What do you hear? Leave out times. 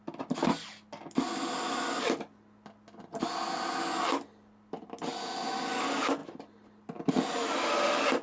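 Light clicks and knocks of plastic parts being fitted together.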